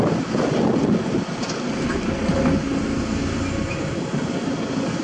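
Kobelco SK75 mini excavator working: its diesel engine runs steadily under load with the hydraulics as the bucket digs into the soil.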